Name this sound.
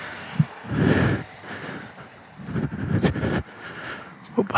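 breathing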